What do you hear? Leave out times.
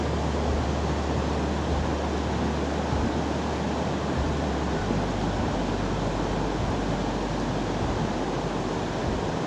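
Small creek rushing steadily over a low cascade of fallen logs, an even, unbroken water noise.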